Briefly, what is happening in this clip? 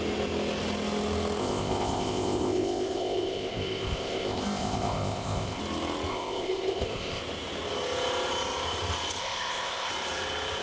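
Rotary barrel grinder (cask skiving machine) rasping the inside wall of a wooden cask: continuous rough scraping of wood over a machine hum, with a steady high whine throughout.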